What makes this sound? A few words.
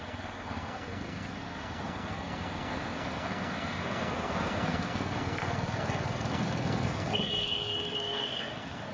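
street traffic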